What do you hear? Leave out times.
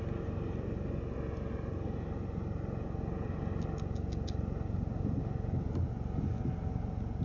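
Wind rumbling on the microphone over water lapping against a plastic kayak.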